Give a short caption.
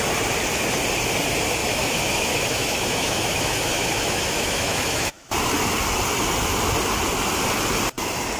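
Shallow river rapids rushing over rocks, a steady rushing of white water.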